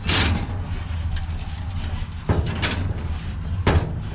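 Hands scraping out grain and chaff residue inside the sheet-metal housing of a Bizon Rekord combine harvester: a short rustling scrape just after the start, then a few sharp knocks against the metal about two and a half seconds in and again near the end, over a steady low hum.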